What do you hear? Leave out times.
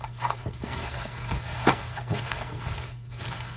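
Bubble wrap crinkling and rustling as it is pulled open by hand.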